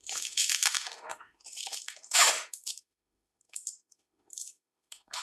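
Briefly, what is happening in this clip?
Taped paper wrapping being torn and crumpled by hand.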